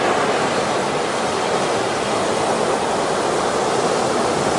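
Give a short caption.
Ocean surf on a beach.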